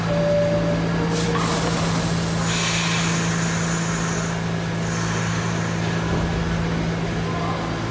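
R68 subway car standing at the platform with a steady low hum from its equipment, and compressed air hissing from the brakes about 1.3 s in and again, longer and louder, from about 3 to 4.3 s in, as the brakes release for departure.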